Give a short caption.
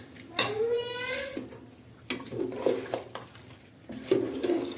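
Metal ladle and aluminium bowl clinking and scraping against an aluminium pressure cooker as rice is tipped in and stirred through the biryani masala.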